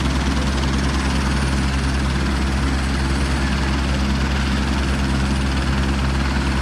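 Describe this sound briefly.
Helicopter running steadily, its rotor and engine making an unchanging low drone.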